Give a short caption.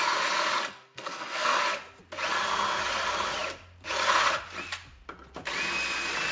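Cordless drill boring holes through a fibreglass motorcycle fairing, running at a steady high whine.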